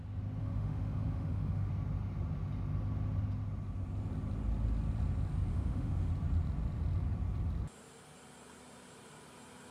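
A car driving, heard from inside the cabin: a steady low engine and road rumble. It cuts off suddenly about seven and a half seconds in, leaving a much quieter steady hiss.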